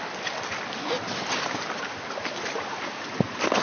An Sanctóir, Ballydehob, Co. Cork, Ireland - World Listening Day 2020 - a sound collage from Ballydehob
A short soundwalk in the secluded nature reserve around the An Sanctóir Holistic Community Centre in the heart of West Cork. Take your ears for a walk. Walk and listen. Listen again. Live. Enjoy!
Munster, Ireland, 18 July 2020